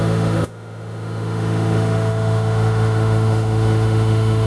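Small electric air compressor running steadily with a constant motor-and-pump hum, with a brief drop in level about half a second in.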